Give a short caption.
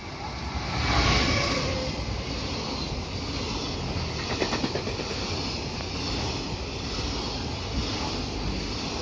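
JR Freight EF210 electric locomotive hauling a container freight train through at speed.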